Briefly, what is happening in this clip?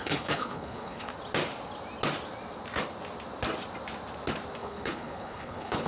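Palm and fist strikes on hand-conditioning bags.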